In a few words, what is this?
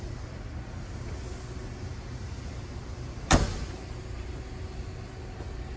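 car engine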